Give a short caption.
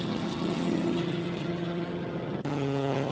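Engines of historic front-engined racing cars running hard past the track, one shot after another, with abrupt changes between cars.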